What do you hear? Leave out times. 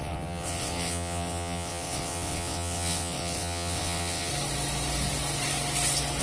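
Marinated chicken pieces sizzling in hot oil in a non-stick frying pan as they are added with tongs.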